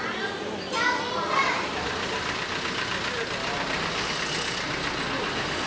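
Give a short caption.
Busy street ambience.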